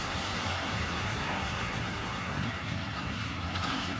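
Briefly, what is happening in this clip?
Freight train of empty container flat wagons rolling past, a steady noise of steel wheels running on the rails with a few faint knocks along the way.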